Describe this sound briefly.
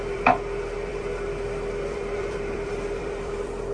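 Toilet tank refilling through a new fill valve.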